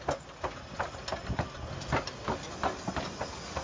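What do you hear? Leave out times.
Narrow-gauge steam locomotive passing close by at low speed, its wheels making a quick run of sharp clicks over rail joints and points.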